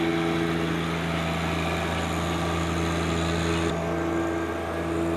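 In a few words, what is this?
tractor engine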